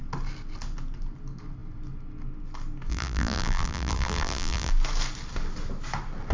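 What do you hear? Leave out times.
Foil-wrapped Upper Deck hockey card packs and their cardboard box crinkling and rustling as they are handled.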